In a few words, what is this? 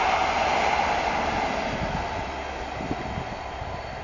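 diesel locomotive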